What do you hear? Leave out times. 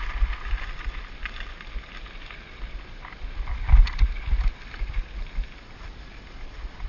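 Mountain bike descending fast: wind buffeting the microphone and tyres rumbling over gravel and dirt, with the bike rattling and knocking.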